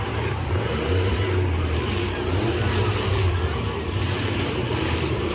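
Engines of several demolition derby minivans and small pickups running and revving, a loud low drone whose pitch rises and falls.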